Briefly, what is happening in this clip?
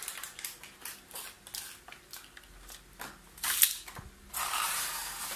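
Small hard-plastic clicks and knocks as a Beyblade spinning top is handled and fitted onto a string launcher.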